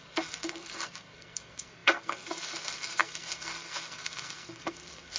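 Clear plastic poly bag crinkling and rustling as it is opened and a folded T-shirt is slid out. Scattered sharp crackles at first, then a denser run of crinkling from about halfway that stops just before the end.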